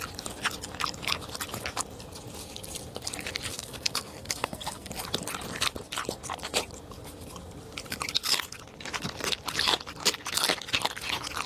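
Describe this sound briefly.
A corgi biting and chewing raw food: irregular, wet chewing with crunching.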